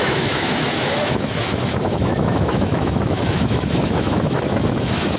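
Powerful waterfall rushing loudly close by, a dense steady noise with a heavy low rumble, with wind buffeting the microphone. The hiss thins out a little about a second in.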